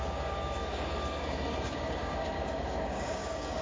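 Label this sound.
train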